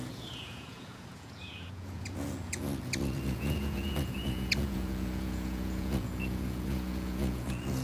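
Ruby-throated hummingbird wings humming as the bird hovers close at the feeder, a low buzzing hum that dies away about half a second in and comes back strongly as an adult male flies in. A few short, sharp high ticks and a thin high steady tone come and go over it.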